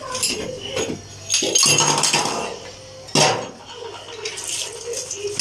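Scrubbing a gas stovetop with a soapy sponge, with metal clinks and knocks as the burner caps and stovetop are handled; the loudest is a sharp knock about three seconds in.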